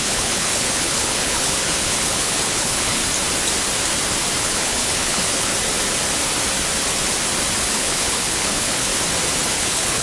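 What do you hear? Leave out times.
A steady, even hiss with no separate strokes or clicks.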